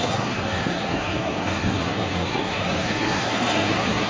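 Steady rushing of small waves breaking on a sandy beach, with wind on the microphone and a faint engine drone underneath.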